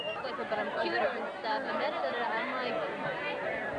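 Crowd of many people talking and shouting over one another at once.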